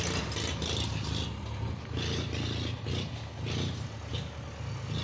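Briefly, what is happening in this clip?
Mahindra tractor's diesel engine idling.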